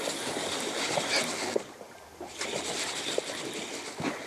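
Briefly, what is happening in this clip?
Wind and sea noise around a small boat, with scattered clicks and knocks as a spinning rod and reel are worked during a topwater lure retrieve.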